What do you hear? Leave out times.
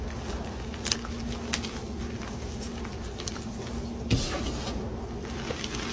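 Hands crushing and squeezing crumbly dyed blocks in loose powder, giving scattered soft crunches and crackles.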